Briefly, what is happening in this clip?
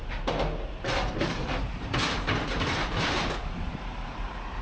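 A vehicle engine running steadily.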